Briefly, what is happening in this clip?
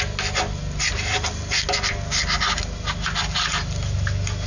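Screwdriver scraping and digging foam insulation out of the anode rod port on a water heater's top, in short, irregular scratchy strokes.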